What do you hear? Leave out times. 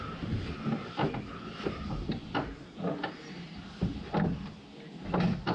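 Scattered light knocks and clicks as a person settles into a racing bucket seat in a car's cockpit and handles the seat hardware.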